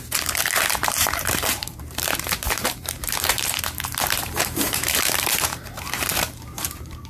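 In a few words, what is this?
foil wrapper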